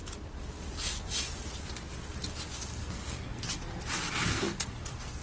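Hands brushing and scattering gritty compost mixed with perlite over a plastic module tray, a few short scratchy rustles, with one sharp click a little before the end.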